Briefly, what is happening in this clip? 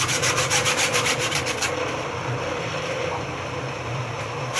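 Bench grinder running with a steady hum while the teeth of a steel hand-saw blade are pressed against the spinning wheel to shape them.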